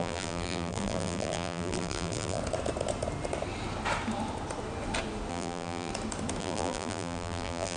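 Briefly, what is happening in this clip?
Laptop keyboard clicking under the fingers and light handling taps on a Lenovo IdeaPad Slim 3.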